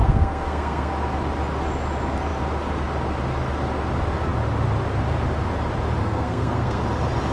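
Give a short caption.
Steady low rumble of city traffic.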